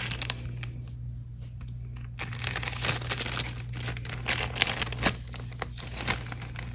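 Plastic bag crinkling and rustling with many quick, irregular crackles as a necklace is slipped into it.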